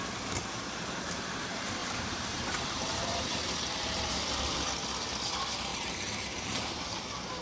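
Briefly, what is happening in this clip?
WWII BMW R75 and Zündapp KS 750 sidecar motorcycles, their 750 cc flat-twin engines running steadily on the move.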